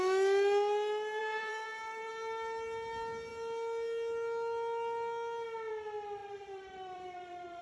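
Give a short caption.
American Signal T135 rotating outdoor warning siren sounding the Attack signal.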